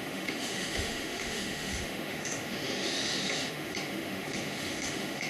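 Mechanical rotary encoder on a MikroElektronika Rotary Click board turned detent by detent: faint, evenly spaced clicks, about two a second, a dozen in all.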